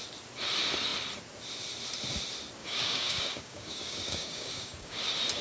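Mini tubing cutter being turned by hand around a copper lube line, its cutting wheel scoring the tube with a rasping squeak on each swing, about once a second.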